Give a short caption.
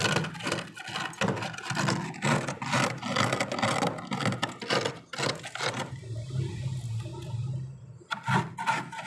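Thick, fluffy freezer frost being scraped and dug out with a knife blade and fingers, giving a fast run of crisp scraping and crunching strokes.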